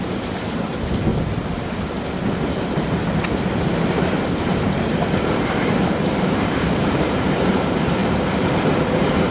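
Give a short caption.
Steady rain falling, with the rumble of an approaching ET22 electric freight locomotive and its train growing louder throughout.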